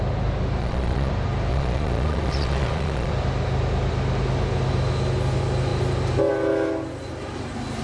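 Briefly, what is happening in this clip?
Diesel freight locomotive approaching and passing with a steady low engine drone.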